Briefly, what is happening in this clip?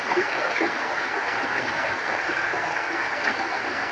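Shallow forest stream running over stones and a small drop, a steady, even rush of water.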